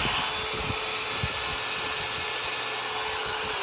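Makita XAG04 18V brushless cordless angle grinder running free with no load at a steady pitch. Near the end it is switched off and its whine falls away as the motor spins down.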